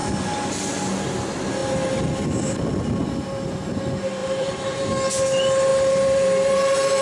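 A Comeng electric multiple unit running past along the platform, with a rumble of wheels on rail and a steady squealing tone that grows louder over the second half.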